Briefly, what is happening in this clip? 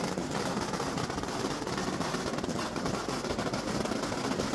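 A long string of red Chinese firecrackers going off in a dense, unbroken rapid crackle.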